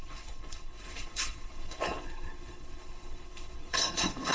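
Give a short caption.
A cast-iron lid being set on a cast-iron Dutch oven: a couple of light clinks.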